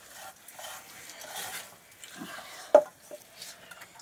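Soft scraping and rustling of fingers and food in steel plates and bowls as children eat by hand, with one sharp metal clink about three seconds in.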